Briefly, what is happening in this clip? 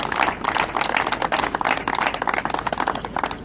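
Applause from a small seated audience.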